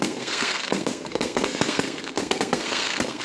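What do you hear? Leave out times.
Aerial fireworks firing in rapid succession.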